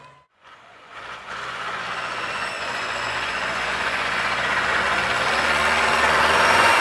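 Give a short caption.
Large red Zetor tractor's diesel engine running hard as the tractor drives closer, growing steadily louder.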